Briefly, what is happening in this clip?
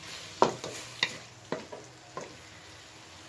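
A wooden spatula scrapes and knocks irregularly against an aluminium wok as raw pork pieces are stirred.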